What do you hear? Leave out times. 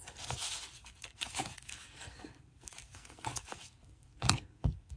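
Paper pages of a handmade junk journal rustling and sliding under hands.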